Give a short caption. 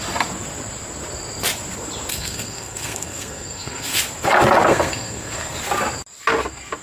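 Insects chirring steadily at a high pitch throughout, overlaid by irregular sharp knocks and clatters, some single and some in quick clusters.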